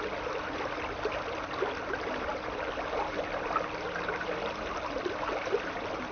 Walhain, Belgique - A dog and a river
Sound of the Nil river and a dog barking.
Walhain, Belgium, 7 August